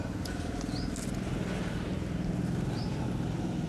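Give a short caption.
A motor vehicle engine running steadily, growing a little louder.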